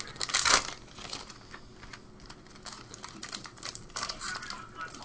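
Foil wrapper of a 2014 Upper Deck SP Authentic football card pack crinkling in the hands as it is taken up and opened, together with the light clicks and snaps of trading cards being handled. It comes as a string of short crackles, with a louder one about half a second in.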